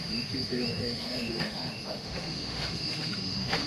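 Crickets chirring steadily in a high, even chorus, with low crowd chatter underneath and a single sharp click near the end.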